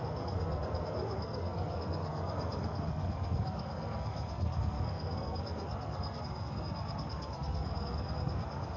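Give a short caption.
Outdoor garden ambience: low rumbling wind noise on the microphone, with a steady, high, fast-pulsing trill above it.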